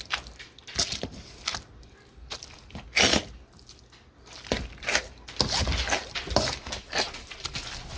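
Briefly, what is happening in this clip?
Hand potato masher working through boiled sweet potatoes and carrots in a stainless steel bowl.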